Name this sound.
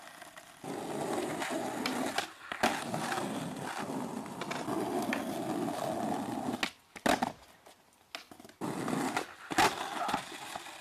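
skateboard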